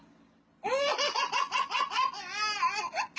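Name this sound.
baby laughter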